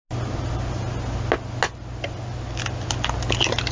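An egg tapped twice sharply on the rim of a bowl to crack it, followed by a few faint clicks.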